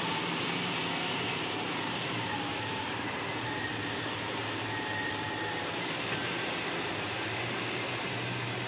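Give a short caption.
Large mining haul truck's diesel engine running steadily, a loud even noise with a low hum underneath.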